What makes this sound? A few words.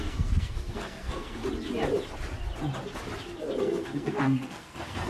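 bird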